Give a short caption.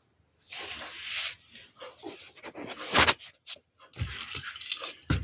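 Handling of a small die-cast model car and its glossy paper booklet: bursts of paper rustling and scraping, with a few sharp knocks as the model is moved and picked up.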